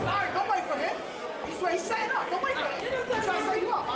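Many overlapping voices talking at once: the chatter of people around a boxing ring.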